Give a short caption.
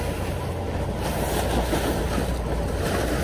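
Wind buffeting the microphone over the steady rush of water along a sailboat's hull while under way.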